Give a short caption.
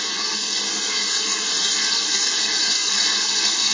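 A loud, steady hiss that does not change, with no clicks or rhythm in it.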